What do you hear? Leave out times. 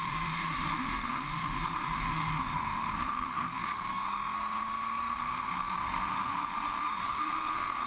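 Sports-racer race car engine running hard under way, heard on board, with a higher whine wavering above it and a constant rush of noise.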